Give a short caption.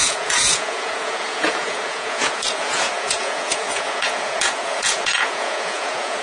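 Hand hammer striking red-hot rebar on a steel anvil while a hook's scroll is forged.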